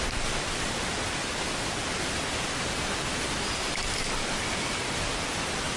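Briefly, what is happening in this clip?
Steady rushing wind noise on an action-camera microphone at sea.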